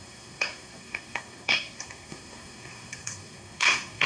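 Flat glass mancala stones clicking as they are dropped one by one into the pits of a wooden board. The clicks come at an uneven pace, and the two loudest fall near the end.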